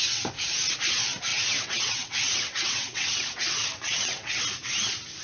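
A used-up lint roller rolled back and forth over a table mat in quick, even strokes, about two a second, each with a hissing, sticky rub.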